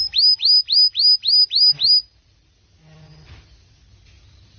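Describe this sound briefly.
Domestic canary singing in phrases of many quickly repeated identical notes. The phrases switch between down-sweeping whistles, fast rolls and held whistles.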